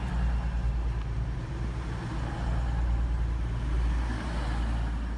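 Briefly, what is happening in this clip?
Class 222 Meridian diesel multiple unit running through a station close by: a deep diesel drone with wheels on rail and rushing air. The rush swells as the last cars pass.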